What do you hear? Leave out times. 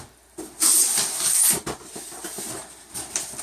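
Cardboard box and plastic packaging being handled and rustled, in irregular bursts.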